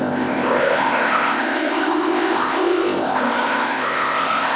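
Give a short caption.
BMW E36 M3 race car's straight-six engine heard from inside the cabin.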